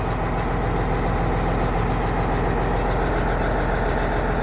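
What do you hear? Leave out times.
Diesel semi-truck engine running at a raised idle just after a cold start, warming up in freezing weather, heard from inside the cab.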